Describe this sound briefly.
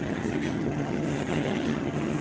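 Union Pacific double-stack intermodal container cars rolling past, a steady loud rumble of steel wheels on rail, with scattered clacks from the wheels.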